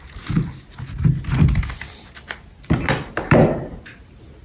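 A rice-filled sock being squeezed and handled, with faint shifting and rustling of the rice inside, then two short knocks about half a second apart, about three seconds in.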